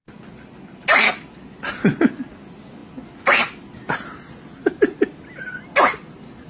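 A chihuahua snarling and snapping at a finger in a string of short, sharp bursts, about ten in all, the loudest about a second in.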